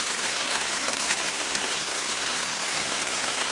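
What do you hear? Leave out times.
Röder Dämonenfeuer ground fountain (volcano) spraying sparks with a steady, dense hiss.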